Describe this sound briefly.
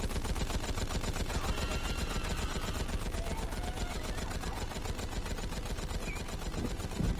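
Rapid, continuous battle gunfire.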